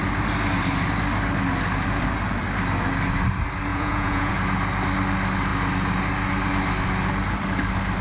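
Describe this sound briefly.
Volvo timber lorry's diesel engine running steadily to drive its Loglift crane's hydraulics while the crane loads pulpwood logs, its note shifting a little as the crane works, with a few faint knocks from the logs and grapple.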